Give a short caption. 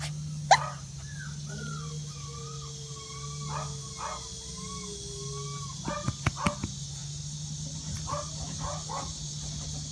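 Entlebucher Mountain Dog puppy giving short, high yips and barks in scattered bursts.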